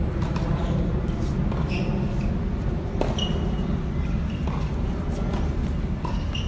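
Tennis being played on an outdoor hard court: sharp pops of racket strikes and ball bounces, the loudest a little under three seconds in, and several short shoe squeaks, over a steady low rumble.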